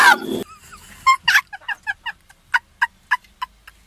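A teenage girl's shrill scream trailing off about half a second in, then a string of short, high-pitched bursts of laughter, about four a second.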